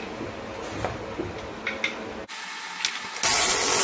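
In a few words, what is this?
impact wrench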